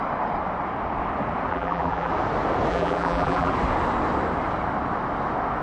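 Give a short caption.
Articulated lorries and cars passing on a dual carriageway, their tyre and engine noise swelling and fading as one vehicle after another goes by.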